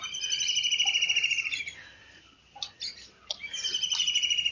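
A bird singing a rapid, pulsing trill twice, each phrase lasting just under two seconds and sliding slightly down in pitch.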